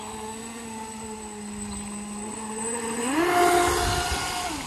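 UDI005 Arrow RC speedboat's brushless motor whining steadily at a distance. About three seconds in, the whine jumps up in pitch and grows loud as the boat passes close, with a hiss of spray, then it fades.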